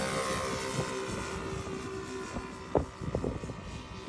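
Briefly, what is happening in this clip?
Twin Saito FG-33R3 three-cylinder four-stroke radial engines of a large model F7F Tigercat running as the plane passes close and climbs away.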